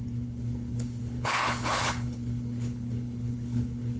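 A person's two short, audible breaths out, like a quick sigh, about one and a half seconds in, over a steady low hum.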